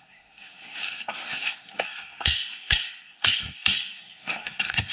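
Small hatchet chopping into a resin-soaked pine stump (fat lighter): four sharp strikes about half a second apart in the middle, with softer scuffling and rustling before and after.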